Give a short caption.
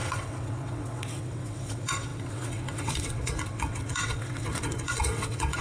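A metal spatula scraping and clinking against a glass baking dish as baked buns are pried loose and lifted out.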